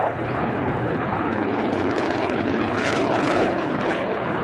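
Fighter jet flying overhead: loud, steady jet engine noise.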